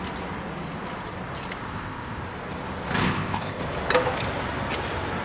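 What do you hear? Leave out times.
Light clicks and rattles of spark plug wire pliers gripping and pulling the rubber boots of spark plug cables off the engine.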